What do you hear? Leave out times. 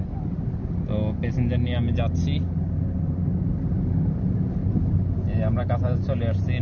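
Steady low drone of a car's engine and road noise heard from inside the cabin while driving.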